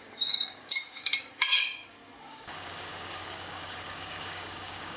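Short clinks and scrapes of a spoon against a steel bowl as creamy marinated chicken is tipped into hot oil in a frying pan. About two and a half seconds in, this gives way to the steady sizzle of the chicken frying in oil, stirred with a spatula.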